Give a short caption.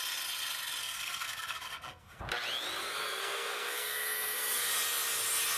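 Corded circular saw running and cutting into a pine 2x rafter board, making shallow passes for a bird's-mouth notch.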